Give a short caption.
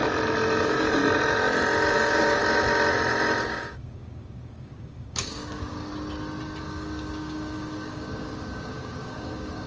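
Coolant gurgling in a bus coolant tank as it is circulated through the cooling and heating system, with a steady pump hum under it; the freshly refilled system still holds air being bled out.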